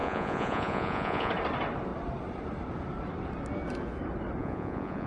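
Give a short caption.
Titan, a Giovanola steel hyper coaster, running: a steady rumble and clatter from the coaster train on its track.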